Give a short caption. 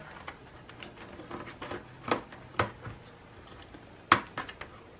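Float valve being fitted through the hole in a plastic bucket wall: scattered clicks, knocks and scraping of plastic and metal parts against the bucket.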